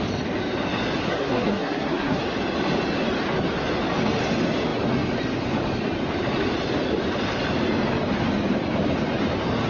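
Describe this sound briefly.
Union Pacific intermodal freight train passing at track speed: a loud, steady rush of rolling wheels on rail with scattered wheel clicks, running on unbroken through the whole stretch.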